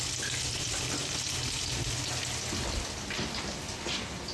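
Bread cubes and rosemary frying in olive oil in a pan: a steady sizzle with small crackles, easing off a little in the second half.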